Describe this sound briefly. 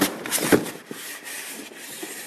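Plastic packaging bags crinkling and a cardboard box being handled, with scattered clicks and knocks as parts are unpacked.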